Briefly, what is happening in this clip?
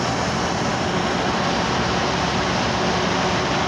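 Steady hum and hiss of a Metra bilevel commuter train standing at the platform with its doors open.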